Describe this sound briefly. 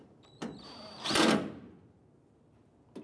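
A power drill with a socket on an extension running down the screws of a tailgate's inner cover panel one at a time.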